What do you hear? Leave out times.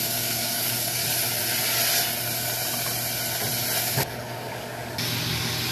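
Food sizzling in a saucepan on an electric stove as it is stirred with a wooden spoon.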